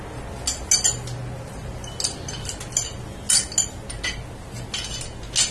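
Slide wrench clicking and clinking against the metal S-nipple connector and pipe fitting as it is set on and turned to tighten the joint: a string of light, irregular metallic clicks, the sharpest a little past halfway and again near the end.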